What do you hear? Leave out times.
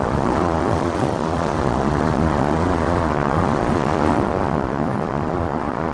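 Small waves breaking and washing up a stony beach.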